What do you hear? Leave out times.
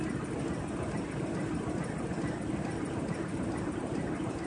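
Automatic facial tissue folding machine running.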